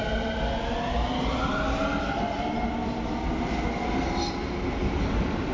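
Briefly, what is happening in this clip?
Keio 7000 series electric train accelerating.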